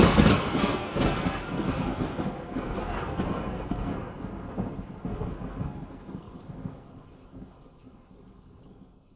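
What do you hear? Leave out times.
A thunderclap.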